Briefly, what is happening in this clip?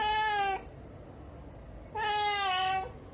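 Domestic cat meowing repeatedly, begging for food.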